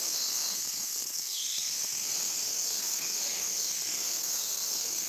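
Dustless (wet abrasive) blasting nozzle spraying a steady, loud, high hiss of air, water and grit against a cast aluminium valve cover, the hiss wavering slightly in tone.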